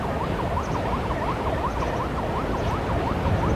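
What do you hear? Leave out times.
Freight train rolling across a steel truss railway bridge, heard from a distance under heavy wind noise on the microphone.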